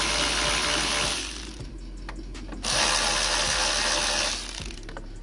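Cordless electric ratchet spinning out 10 mm bolts through a socket and extension: two runs of about a second and a half each, with a few clicks between and after them.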